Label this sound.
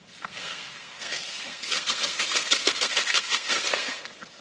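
kindling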